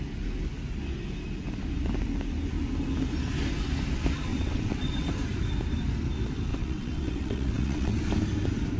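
Road traffic: car and motorcycle engines running, with a steady low rumble.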